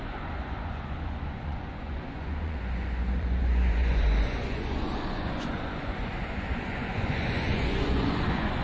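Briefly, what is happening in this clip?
City road traffic: a steady wash of road noise, with several cars passing one after another, each swelling and fading.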